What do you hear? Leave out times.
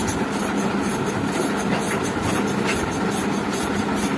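Scissors cutting through cloth in a run of short, sharp snips, over a steady background hum.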